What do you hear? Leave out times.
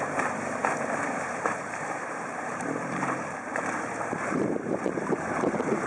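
A Honda four-stroke outboard motor running steadily as a small aluminium boat passes close by, with water rushing in its wake.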